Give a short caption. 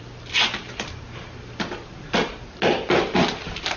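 Duct tape being pulled off the roll in short, irregular rips as it is wound around a person's body.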